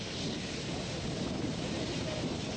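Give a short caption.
Steady rushing rumble of jet airliners taxiing at low thrust, the four-engined Lufthansa Airbus A380 among them, blended with road traffic.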